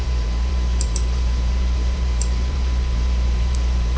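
About four faint, sharp computer mouse clicks spread across a few seconds, over a steady low hum.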